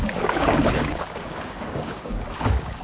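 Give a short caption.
Canoe being paddled on a river.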